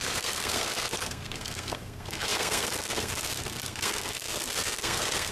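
Clear plastic bag crinkling as clothes are stuffed into it. It comes in two long spells with a short pause about two seconds in.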